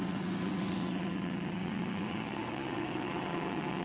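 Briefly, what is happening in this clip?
Diesel generator running steadily at constant speed, a fairly noisy, even drone heard up close.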